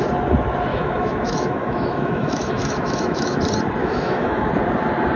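Freight train's GE diesel locomotives approaching, a steady low rumble that starts to build near the end.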